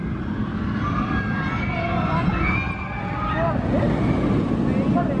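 Steady low rumble of a steel flying-coaster train running on its track, with people's voices and gliding high-pitched calls over it.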